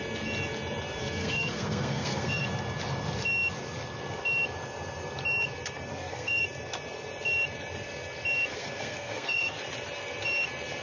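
Travel alarm of a radio-controlled Volvo tracked excavator, a short high beep repeating about once a second while the machine moves, over a low rumble.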